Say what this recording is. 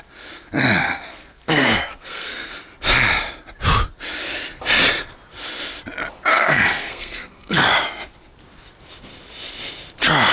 Sound effects > Human sounds and actions
Me just breathing, coughing into a mic.